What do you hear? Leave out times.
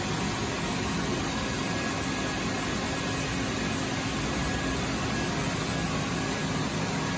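Steady machine hum with a constant hiss from a hydraulic high-frequency welding machine running with its press head lowered through a timed weld cycle.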